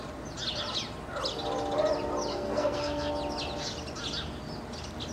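A crowd of small birds chirping at once: many short, high chirps overlapping without a break. A steady low hum runs beneath them for a few seconds in the middle.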